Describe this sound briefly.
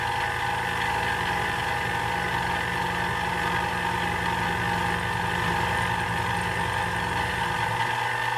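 Benchtop milling machine running steadily with a motor whine as a coated end mill cuts a metal workpiece.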